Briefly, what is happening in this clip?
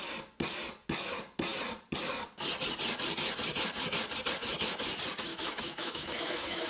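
Steel-wire brush scrubbing loosened rust off a pitted steel knife blade: about seven separate strokes.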